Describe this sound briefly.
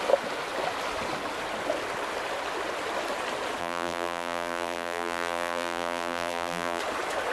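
Shallow rocky river running, a steady rush of water over stones.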